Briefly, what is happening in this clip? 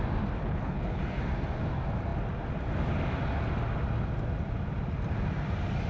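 Yamaha XMAX 300 scooter's single-cylinder engine running steadily while riding, with wind and road noise over it.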